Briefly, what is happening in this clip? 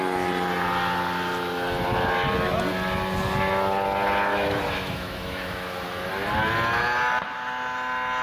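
Engine and propeller of a radio-controlled Pitts model plane in flight: a steady drone whose pitch glides up and down as it passes and changes throttle.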